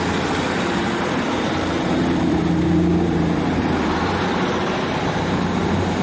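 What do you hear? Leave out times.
A Class 150 Sprinter diesel multiple unit at a station platform.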